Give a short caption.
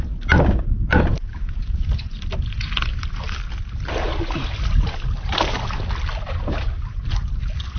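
Knife chopping fish on a wooden cutting board.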